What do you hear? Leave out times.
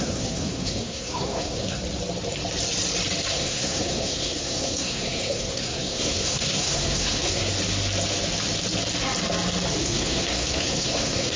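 Rava-coated surmai (kingfish) steaks sizzling as they shallow-fry in hot oil in a pan.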